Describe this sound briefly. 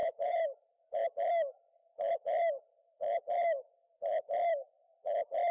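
Spotted dove cooing loudly: short rounded coos repeated in quick groups.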